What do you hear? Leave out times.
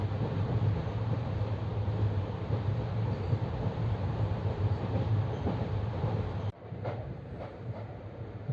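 Passenger train running on the rails: a steady rumbling noise with a strong low hum.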